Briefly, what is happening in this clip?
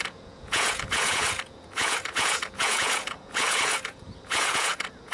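Academy GSG-522 electric airsoft gun firing in a quick string of short bursts, its motor and gearbox cycling and shooting BBs, with brief pauses between bursts.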